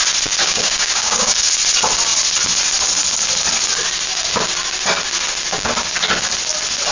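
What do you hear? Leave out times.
Pork pieces sizzling as they fry in a pot, stirred with a wooden spatula that knocks and scrapes against the pot many times.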